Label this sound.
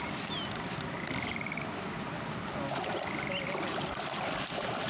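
dog splashing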